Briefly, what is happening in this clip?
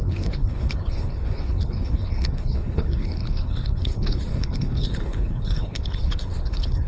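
Raccoon chewing chicken scraps: a steady run of small wet clicks and crunches, over a steady low background rumble.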